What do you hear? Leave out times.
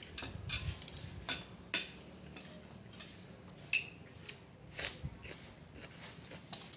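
Spoon and chopsticks clinking and scraping against ceramic plates and bowls during a meal: scattered sharp clicks.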